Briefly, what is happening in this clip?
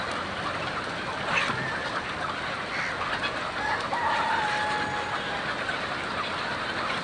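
A large flock of chickens clucking and cackling without a break.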